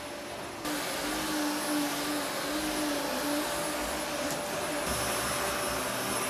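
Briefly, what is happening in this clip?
Canister vacuum cleaner running steadily, a motor whine over a steady rush of air.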